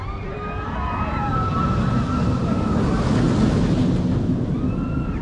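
Star Trek: Operation Enterprise roller coaster train running along its steel track. Its rush swells to the loudest point about three seconds in and then eases, with high wavering tones over it.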